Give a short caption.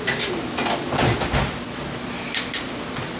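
Snow crab leg shell being cracked and picked apart by hand: a few short, sharp cracks and clicks.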